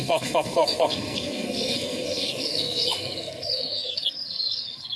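A flock of backyard chickens close by: a quick run of about five loud, short clucks in the first second, then a stream of high, falling peeps from chicks that gradually fades.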